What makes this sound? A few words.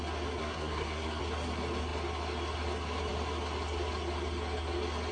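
lathe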